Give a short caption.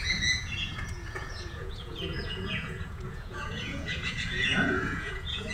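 Small birds chirping on and off, over a steady low background noise.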